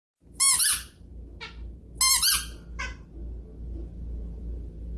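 Rubber squeaky dog toys: a loud squeak close by, answered under a second later by a fainter squeak from farther off, twice over. The small dog squeaks his own toy back after the person squeaks theirs.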